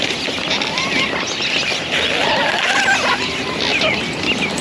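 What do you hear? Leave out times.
Chickens clucking and calling inside a chicken tractor as it is shifted sideways across the grass, with a couple of sharp knocks.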